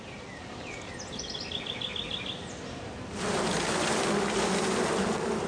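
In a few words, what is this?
honey bees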